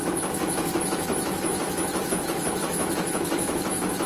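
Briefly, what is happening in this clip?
CNY E900 computerized embroidery machine running and stitching a design: the needle mechanism works at a steady, fast rhythm.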